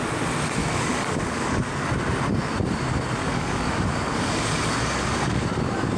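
Road traffic: cars driving past, a steady rush of tyre and engine noise with a few low thumps.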